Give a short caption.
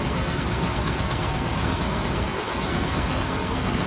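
Homemade crankshaft-and-flywheel magnet engine rig, driven by a 12 V electric motor and turning small 24 V scooter motors as generators, running steadily with a fast even rhythm.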